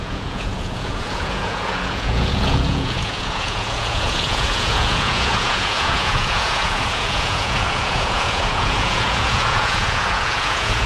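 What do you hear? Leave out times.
Toyota Tundra pickup driving slowly along a dirt trail.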